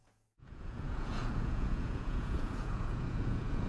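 A motorcycle underway in heavy truck traffic, heard from the rider's camera: steady wind rush, road noise and engine sound that come in suddenly about half a second in, after a moment of near silence.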